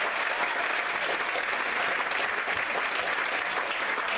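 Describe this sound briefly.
Congregation applauding, a dense and steady clapping.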